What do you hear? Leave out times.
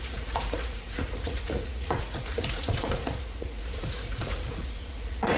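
Wooden spoon stirring a wet ricotta and egg mixture in a stainless steel bowl, a run of light scrapes and clicks.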